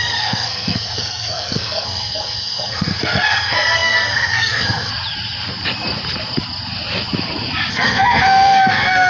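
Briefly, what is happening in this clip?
Roosters crowing repeatedly, in about three bouts.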